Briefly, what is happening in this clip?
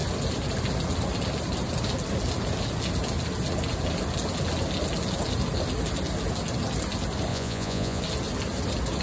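Heavy rain falling steadily, a dense even patter of drops with water pouring off the edge of the roof.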